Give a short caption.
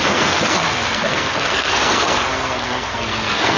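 Small sea waves lapping and breaking in the shallows of a sandy shore.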